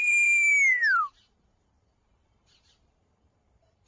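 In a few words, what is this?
whistle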